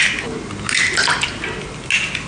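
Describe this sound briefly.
Silicone spatula stirring a watery sugar-and-egg mixture in a stainless steel bowl.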